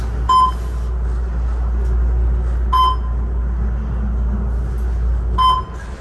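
Schindler 500A traction elevator car travelling down, its position indicator giving a short beep at each floor passed, three times about two and a half seconds apart, over a steady low hum of the moving car. The hum drops away just after the third beep as the car stops.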